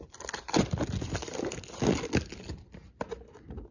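Diecast model's packaging crinkling and rustling as it is handled and pulled at, with sharper crackles about a second in and again near two and a half seconds.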